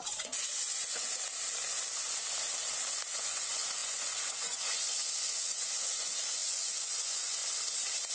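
Food sizzling in hot oil in a pan, a steady loud hiss that settles in after a couple of clicks in the first half-second.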